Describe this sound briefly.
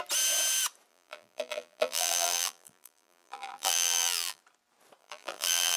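Cordless driver with a 5/16-inch socket backing out the pulley guard's screws.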